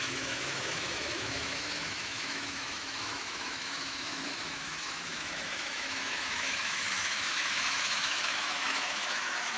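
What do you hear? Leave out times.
HO-scale Model Power/Playart Shinkansen bullet train model running on the track: a steady whirring of its small motor and gears with the rattle of wheels on rail.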